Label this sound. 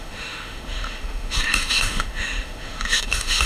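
airsoft gun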